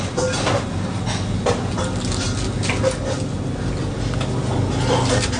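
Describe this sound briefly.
Kitchen knife chopping cabbage on a wooden cutting board: a series of irregular, sharp knocks as the blade strikes the board.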